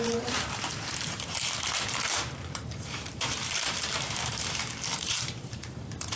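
Wrapping paper being torn and crumpled by hand, with rustling throughout and several sharp rips, the loudest about two, three and a half and five seconds in.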